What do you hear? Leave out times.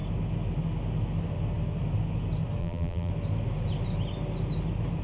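Dump truck's diesel engine running steadily while its hydraulic hoist raises the loaded bed.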